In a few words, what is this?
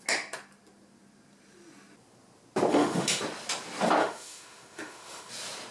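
furniture thumps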